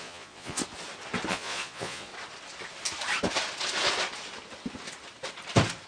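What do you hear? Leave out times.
Irregular crackling and sizzling from a hot wood stove top where bread slices are toasting on a cast iron griddle lid.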